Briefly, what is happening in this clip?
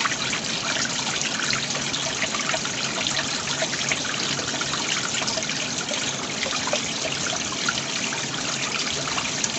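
Small stacked-stone garden waterfall trickling and splashing steadily into a pond.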